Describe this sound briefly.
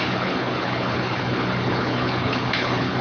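Electric fan running with a steady hum and hiss, with a few light clicks as a ring light and its cable are handled.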